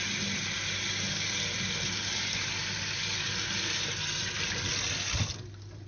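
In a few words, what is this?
water tap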